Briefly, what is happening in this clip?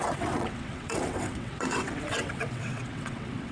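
Metal spatula scraping and clinking against a wok while stir-frying prawns.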